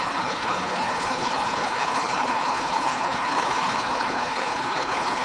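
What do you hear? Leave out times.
An engine idling steadily.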